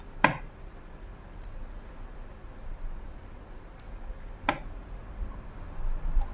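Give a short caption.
Computer mouse clicking now and then, scattered short sharp clicks.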